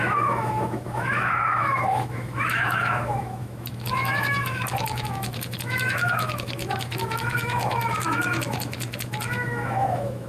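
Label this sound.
cat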